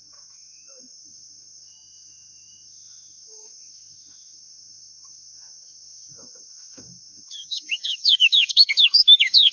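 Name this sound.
white-eye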